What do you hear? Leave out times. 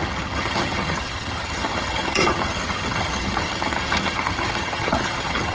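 A spoon clicking softly in a glass bowl of cereal and milk as someone eats.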